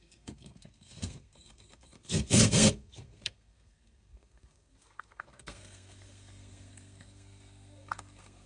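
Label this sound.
cordless drill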